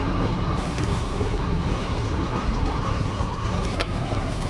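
Train running: a steady rumble with a faint hiss that brightens from about a second in.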